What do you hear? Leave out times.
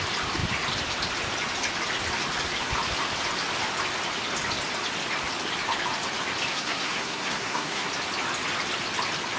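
Heavy storm rain pouring down.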